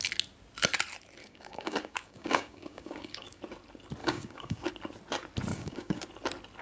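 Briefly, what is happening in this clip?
Close-miked ASMR eating sounds: a person chewing crunchy food, with many sharp, irregular crunches from bite after bite.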